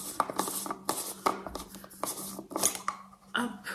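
Hands handling and opening a body lotion container: a quick run of small clicks, scratches and crinkles of packaging, thinning out after about three seconds.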